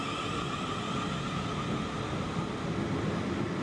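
Class 450 Desiro electric multiple unit departing and passing close by: a steady electric whine from the traction equipment, fading out over the first couple of seconds, over the running rumble of the wheels on the rails.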